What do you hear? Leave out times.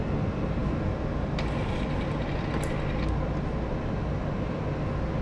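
Steady hum of workbench equipment, with a stretch of faint scraping and a few light ticks from small metal tips and parts being handled on a circuit board.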